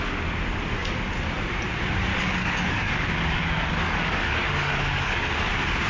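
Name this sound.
bus engine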